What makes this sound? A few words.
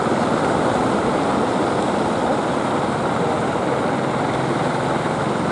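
surf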